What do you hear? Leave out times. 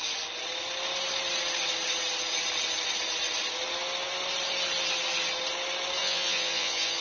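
Angle grinder running continuously, its abrasive disc grinding the steel teeth of a hedge trimmer blade to sharpen them.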